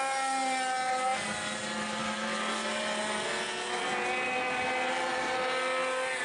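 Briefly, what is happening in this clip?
Several pocket bike engines racing at once, their high-pitched whines overlapping and rising and falling in pitch as the riders accelerate and back off through the corners.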